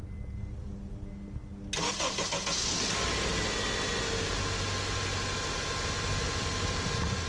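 Honda i-VTEC engine cranking briefly about one and a half seconds in and catching at once, then running steadily. It is being started from a capacitor jump starter, with the car's own battery completely drained. Before the crank there is only a faint beeping about once a second over a low hum.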